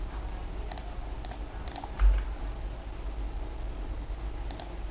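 A handful of faint computer mouse clicks, some single and some in quick pairs, over a low steady hum.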